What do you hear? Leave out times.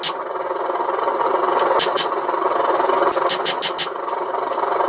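Hand hammer striking a red-hot 5160 steel blade on an anvil.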